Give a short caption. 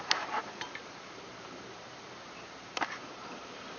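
Light rustling and scattered small clicks of fingers handling the opened Acer Switch Alpha 12 tablet's case and internals. A short quiet follows.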